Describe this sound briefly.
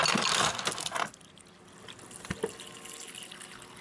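Refrigerator door dispenser filling a glass bowl.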